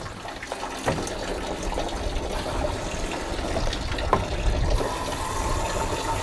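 Hose water being forced through a Fiat 500's cooling system and gushing steadily out of the disconnected coolant pipes into a bucket, flushing out the old, dirty coolant.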